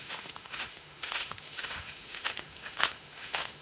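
Footsteps of a person walking over leafy farm ground, a series of soft, irregular short crunches.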